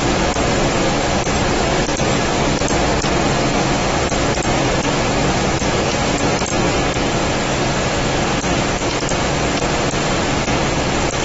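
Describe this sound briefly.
Scattered, irregular clicks of a computer mouse and keyboard over a steady low hum.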